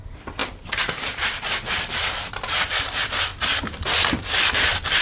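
Sandpaper rubbed quickly back and forth by hand over the painted metal stem of a scooter, sanding down the old paint before it is resprayed. The strokes start about a second in and run on without a break until just before the end.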